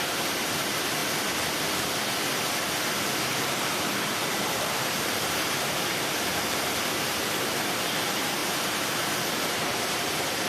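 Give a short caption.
Steady, loud, hiss-like machine noise of a factory floor around a box-palletizing robot line.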